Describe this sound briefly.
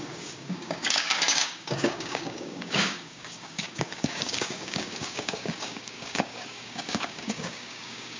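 Cookware clatter: a plastic measuring spoon knocking against a container and a stainless skillet, and a wooden spatula stirring and scraping the pan.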